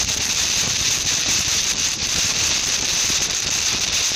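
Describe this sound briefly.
Loud, steady rush of wind over a camera mounted on a moving motorcycle at road speed, covering any engine sound.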